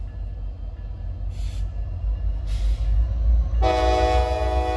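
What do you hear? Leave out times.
Diesel freight locomotive air horn sounding two long blasts, a short one and a final long one, the standard signal for approaching a grade crossing, over the low rumble of the locomotives' diesel engines as the train pulls away.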